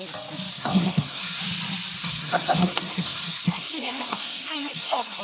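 Sliced onions sizzling as they fry in a large metal pot, with a wooden ladle stirring them and knocking and scraping against the pot's sides and bottom.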